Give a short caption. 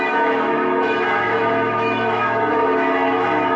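Full peal of the church's four Grassmayr bells, tuned B♭, E♭, G♭ and A♭, ringing together as a call to mass. Their strokes overlap into a loud, continuous ringing.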